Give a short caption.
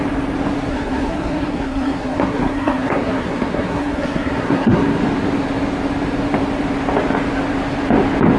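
Fireworks shells bursting at a distance: a series of sharp bangs.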